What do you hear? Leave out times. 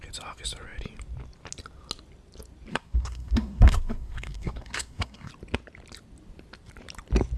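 Close-miked eating: food being bitten and chewed with many sharp, irregular crunches and wet mouth clicks.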